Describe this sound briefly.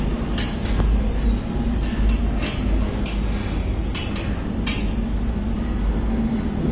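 Metal satellite-dish mounting parts and brackets clinking and knocking together as they are handled and taken out of a plastic bag, in scattered sharp clicks over a low steady hum.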